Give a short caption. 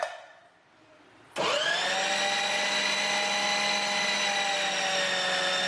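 A few light clicks and knocks from handling the food processor.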